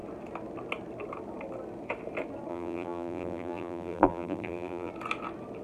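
Eating crab legs: soft squishy sucking and chewing sounds with small scattered clicks from handling the shell, and one sharp click a little over three and a half seconds in.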